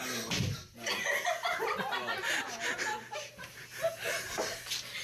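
A group of teenagers laughing and giggling, with a sharp smack about half a second in and another just before the end.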